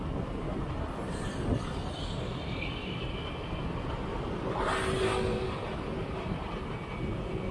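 Steady city traffic noise and wind on the microphone from riding a bicycle along a busy road, with a brief louder swell of a passing vehicle about five seconds in.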